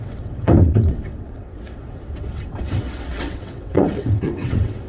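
Packing being pulled off a computer case on a table: two dull knocks about three seconds apart, the first the louder, with a light rustle of the plastic bag between them.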